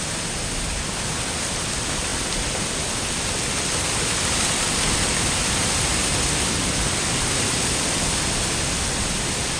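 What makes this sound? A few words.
ambient noise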